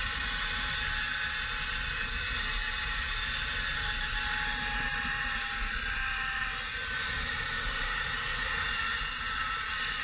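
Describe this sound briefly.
Zipline trolley pulleys running along the steel cable, with rushing wind on the microphone. The whine rises in pitch as the rider picks up speed and falls as the ride slows.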